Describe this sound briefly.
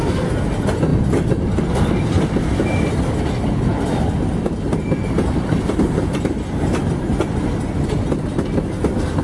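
Freight train cars (covered hoppers, tank cars and boxcars) rolling past, a steady, loud rumble of steel wheels on the rails.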